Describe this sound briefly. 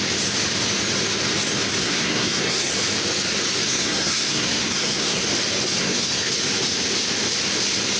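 Covered hopper cars of a long freight train rolling past close by: a loud, steady rumble and rattle of steel wheels on rail.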